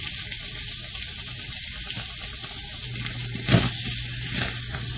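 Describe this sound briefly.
Besan-battered chicken bread pakora deep-frying in hot oil, a faint steady sizzle. A few light clicks and taps of a metal slotted spoon against the pan and the pakora break in now and then.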